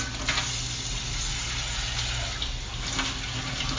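Kitchen tap running into the sink, the water splashing over hands being washed under it.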